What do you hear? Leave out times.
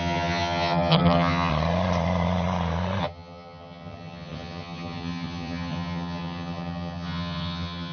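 Engine of a lifted Toyota Land Cruiser 70 off-roader running loudly close by.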